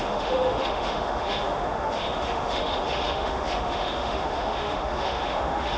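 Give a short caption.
Small birds chirping, short high notes repeated over and over, over a steady low background rumble.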